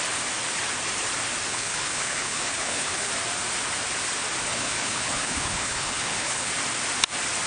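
Steady rush of water splashing into a koi pond, as from a waterfall or filter return churning the surface. A single sharp click cuts in about six and a half seconds in.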